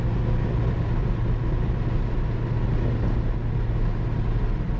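A vehicle driving along at steady speed: a constant low engine and road drone with no change in pace.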